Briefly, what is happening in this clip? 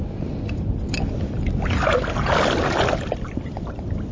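Pike thrashing and splashing at the water's surface as it is grabbed by hand beside a boat.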